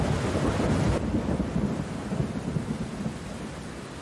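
Thunder rolling over a steady rain-like hiss. It starts suddenly, is loudest in the first second, and fades gradually.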